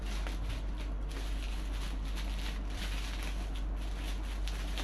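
Bubble-wrap plastic sleeve rustling and crackling in the hands as a model plane's rudder is slid out of it: many small irregular crackles over a steady low hum.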